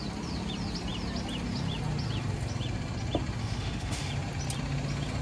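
A small bird calling in a rapid series of high, down-slurred chirps, about three to four a second, trailing off around two and a half seconds in. Underneath runs a steady low engine hum.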